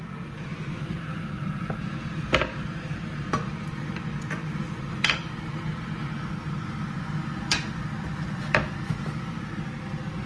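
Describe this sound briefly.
Onion frying in melted butter in a pot: a steady sizzle that grows louder, with a spoon clicking against the pot now and then as it is stirred, over the steady hum of the cooker hood.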